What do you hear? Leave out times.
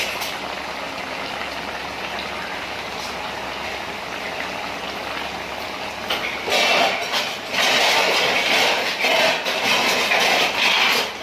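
Chicken and onion gravy boiling in an open aluminium pressure cooker on a gas burner, a steady bubbling hiss.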